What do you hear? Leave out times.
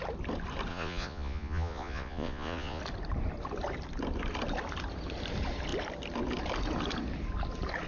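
Double-bladed kayak paddle stroking on alternate sides: the blades dip into calm water with irregular splashes and drips.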